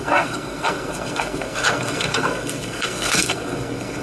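Plastic bottom access panel of an HP ENVY m6 laptop being pried up with a screwdriver and pulled free, stuck slightly by adhesive to the hard drive: faint scrapes and small clicks, with one sharper click a little past three seconds in.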